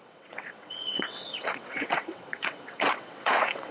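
Footsteps crunching on a gravel path at a walking pace, faint at first and growing louder from about halfway through. A short whistled bird call comes about a second in.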